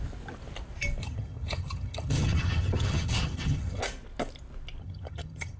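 Close-miked chewing of Cajun chicken pasta, with noodles drawn into the mouth and many small wet mouth clicks and smacks; the loudest cluster comes about two and a half seconds in.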